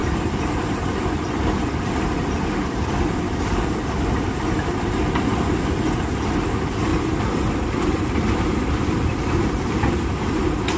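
Heavy truck engine running steadily, a low rumble, with a short rattle near the end.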